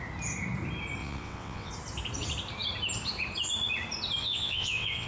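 A songbird singing in woodland: a short call about half a second in, then a fast, varied phrase of high notes for about three seconds, over a low steady background rumble.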